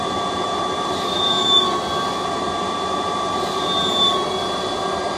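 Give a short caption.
CNC lathe running with a steady whine of several held tones while a grooving tool cuts into a spinning metal shaft held between chuck and tailstock centre.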